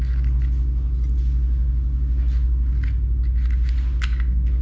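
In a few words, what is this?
hum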